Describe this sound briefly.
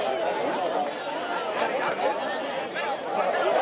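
Spectator chatter at a football ground: several voices talking and calling over one another without a break.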